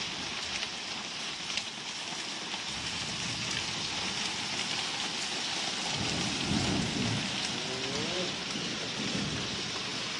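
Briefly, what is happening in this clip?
Heavy rain and hail pouring down on the street and roofs, a steady dense hiss.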